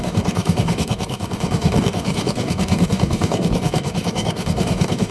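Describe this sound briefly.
Small outrigger fishing boat's engine running steadily under way, a fast, even putter with no change in speed.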